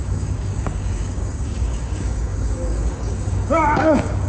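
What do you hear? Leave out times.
Crickets chirping steadily in a high, even band.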